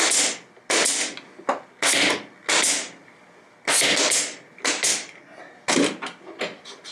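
A brad nailer firing small brads into MDF to tack glued shim strips in place: a rapid series of sharp shots, about one every half second to a second, with a few lighter clicks near the end.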